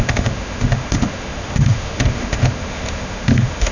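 Computer keyboard being typed on: a run of separate keystrokes, a few a second at an uneven pace.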